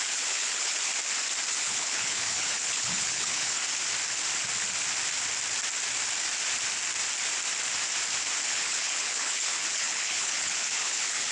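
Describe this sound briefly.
Heavy rain falling steadily onto dense leafy vegetation: an even, continuous hiss of drops.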